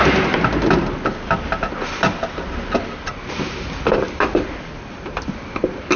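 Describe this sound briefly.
Screws being taken out of a thermoelectric wine cooler's sheet-metal back panel.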